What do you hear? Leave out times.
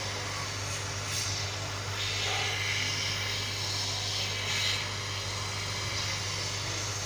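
Hot air rework station handpiece blowing a steady stream of hot air, a constant airy hiss over a low hum. It is heating a phone's touchscreen glass to soften the adhesive so the screen can be lifted off.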